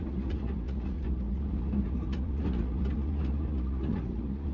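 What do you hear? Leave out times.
Cab sound of a 1975 Chevrolet C20 pickup on the move: the engine runs steadily under a low road rumble, with a few sharp clicks and rattles now and then.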